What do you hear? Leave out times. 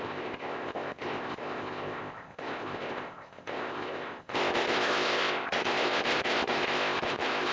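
Battle sound mix from a 1960s TV war drama.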